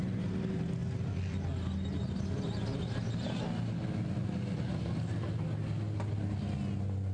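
Engines of a pack of small stock race cars running together as they lap the track: a loud, steady drone.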